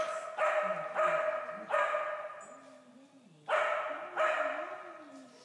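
A dog barking repeatedly, seven barks in loose succession with a pause in the middle, each bark followed by a long echo. The sound cuts off suddenly just before the end.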